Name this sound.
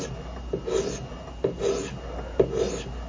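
knife sharpener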